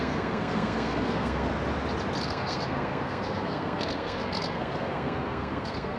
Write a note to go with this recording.
Auf dem Balkon. 23. Stockwerk.